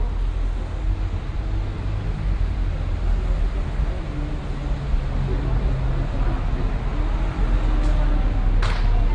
Koblenz, main station, Deutschland - Koblenz Hbf
Arguments at the bus station in front of the main station Koblenz. Binaural recording.